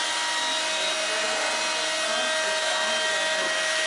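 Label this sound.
room hum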